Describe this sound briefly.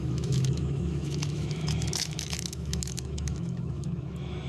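Plastic candy wrappers crinkling and crackling as fingers squeeze and turn them, in irregular bursts with a short lull, over a steady low hum.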